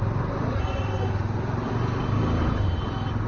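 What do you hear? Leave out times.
Motorcycle engine running steadily at low speed, a continuous low hum, as the bike is ridden slowly through a busy street, with people's voices around it.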